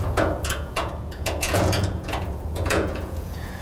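Hinge pins of a steel equipment-cabinet door being pried down with a flat-blade screwdriver while the door is held: a series of sharp metallic clicks and knocks at uneven intervals, the loudest about two seconds in and near three seconds.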